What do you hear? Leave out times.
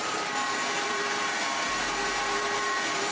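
A table-mounted router running steadily, its bit notching white PVC blocks fed along the fence, with a dust-collection vacuum running alongside. The steady whine wavers slightly in pitch as the cut loads the motor.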